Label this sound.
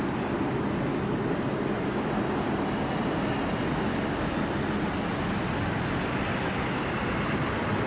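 traffic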